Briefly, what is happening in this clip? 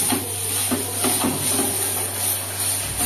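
Browned meat sizzling in an aluminium pan on a gas stove while a metal spoon stirs and scrapes it, with frequent clicks of spoon against pan.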